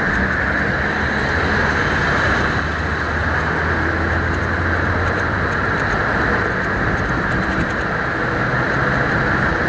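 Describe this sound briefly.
Steady road traffic noise of cars passing on a multi-lane road.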